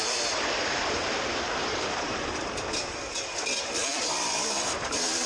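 Suzuki RM125 two-stroke motocross engine being ridden under throttle, its pitch dipping and climbing again about four seconds in and then holding steady, under constant wind rush on the helmet-mounted microphone.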